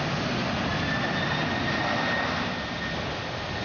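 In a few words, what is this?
jet engine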